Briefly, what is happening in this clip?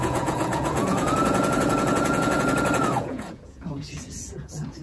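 Electric sewing machine stitching a seam.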